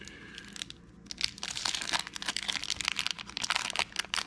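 Wrapper of a 1992-93 Topps Basketball card pack being torn open by hand, crinkling and crackling. The crinkling starts about a second in and runs on as a dense, rapid crackle.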